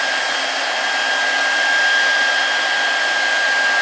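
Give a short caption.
WELDY foiler ET automatic hot-air welder running while it welds a banner overlap seam: its hot-air blower hisses steadily with an even high whine.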